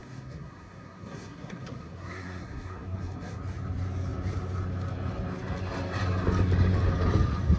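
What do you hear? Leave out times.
Doppelmayr detachable six-seat chairlift running.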